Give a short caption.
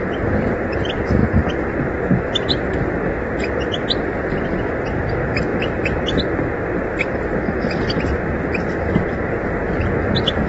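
European goldfinches feeding on a tray of sunflower seeds: frequent light clicks and taps of beaks picking at and cracking seeds, over steady background noise.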